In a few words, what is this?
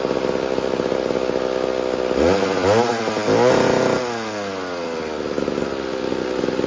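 chainsaw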